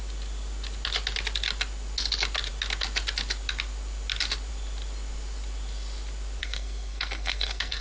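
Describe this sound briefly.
Typing on a computer keyboard: faint keystroke clicks in several quick runs, with short pauses between them.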